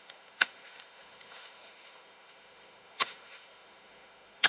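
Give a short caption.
A hand hoe chopping into stony ground.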